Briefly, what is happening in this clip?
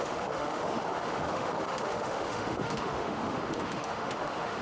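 Car tyres rolling over a loose gravel road.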